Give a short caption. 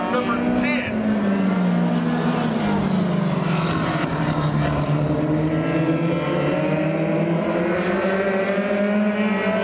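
Three Focus midget race cars lapping an oval, their four-cylinder engines revving up along each straight and dropping off into the turns.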